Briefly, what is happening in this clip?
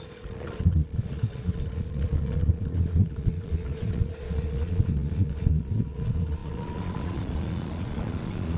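Mercury outboard motor running at trolling speed.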